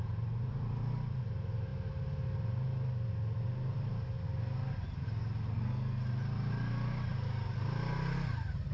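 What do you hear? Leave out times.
Side-by-side UTV engine running continuously while driving on a trail.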